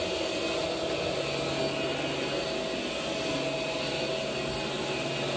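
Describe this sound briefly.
Shark Navigator upright vacuum running steadily as it is pushed over a dusty concrete floor: a constant suction rush with a steady motor whine and a low hum that comes and goes.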